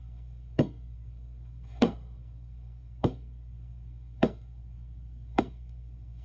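Foley footsteps: a shoe worked by hand along a wooden bookshelf shelf, six slow, evenly spaced steps about a second apart, each a sharp knock. A steady low hum runs underneath.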